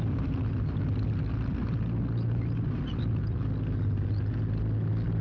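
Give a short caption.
Battle soundtrack of a wartime newsreel.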